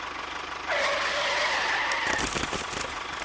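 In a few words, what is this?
tractor engine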